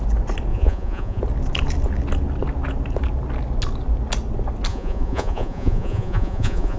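A person chewing a mouthful of cream pasta close to the microphone, with wet smacking and many short, sharp mouth clicks throughout.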